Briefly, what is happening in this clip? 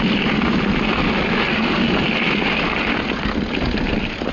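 Rushing wind and rolling movement noise on a moving action camera.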